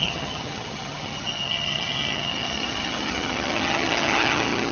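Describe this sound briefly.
A traffic policeman's whistle.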